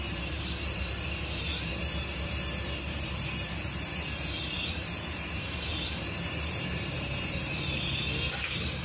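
Small toy RC helicopter's electric rotor motors whining steadily, the pitch dipping and rising again several times as the throttle changes. Near the end there are a few sharp, loud knocks.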